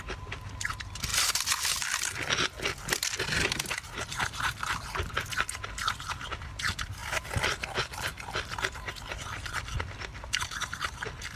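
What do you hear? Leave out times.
Dry, flaky freezer frost being bitten and chewed close to the microphone: dense, crisp crunching and crackling.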